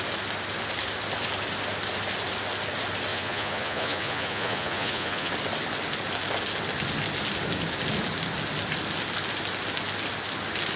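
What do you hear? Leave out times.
Heavy rain pouring steadily onto a street, with low rolls of distant thunder rising under it several times.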